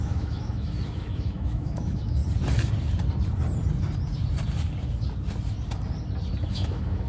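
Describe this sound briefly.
Rural outdoor ambience: a steady low rumble with scattered short, high chirps from birds.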